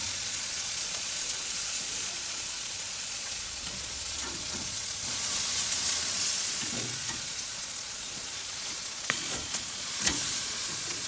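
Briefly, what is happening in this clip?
Entrecote steaks sizzling steadily on the grate of a charcoal grill as they are turned with metal tongs, with a few sharp clicks scattered through the sizzle.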